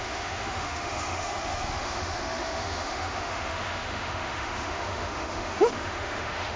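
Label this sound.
machinery hum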